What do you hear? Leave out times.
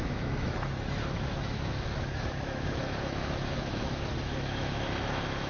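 Single-cylinder four-stroke ATV engine running steadily at trail-riding speed, with tyre and chassis noise on a dirt trail.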